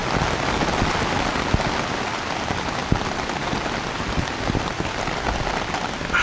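Heavy rain falling steadily on a tent, with scattered drops ticking against the fabric. A short, louder burst of noise comes near the end.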